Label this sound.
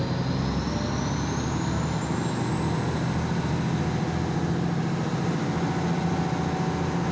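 boat engine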